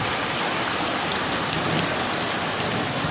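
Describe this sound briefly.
Heavy rain pouring down, with floodwater rushing along a lane.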